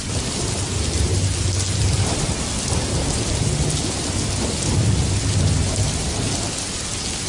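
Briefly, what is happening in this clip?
Steady rain falling on water, with two long rolls of low thunder.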